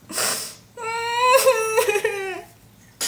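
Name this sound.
woman's voice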